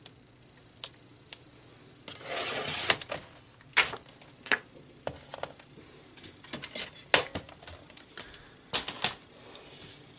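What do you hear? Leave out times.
Hands handling card stock and paper-crafting tools on a craft table.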